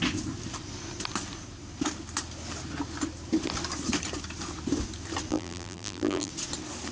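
Rustling and irregular sharp knocks as a firefighter in turnout gear walks and handles a garden hose, over a steady low hum.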